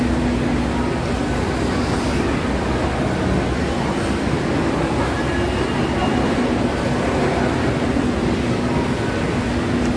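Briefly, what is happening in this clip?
Indoor shopping-mall ambience.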